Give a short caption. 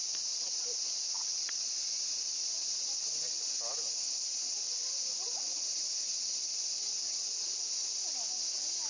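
Steady, high-pitched drone of an insect chorus, unbroken throughout, with faint voices in the distance now and then.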